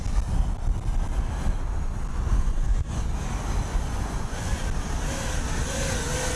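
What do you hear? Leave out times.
Wind buffeting the microphone.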